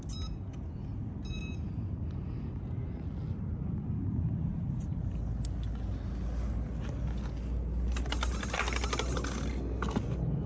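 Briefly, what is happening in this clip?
Eachine E120S direct-drive micro collective-pitch RC helicopter in flight.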